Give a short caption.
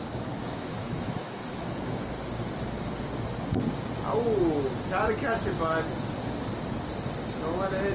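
Steady, high-pitched chorus of insects with a fine, even pulse.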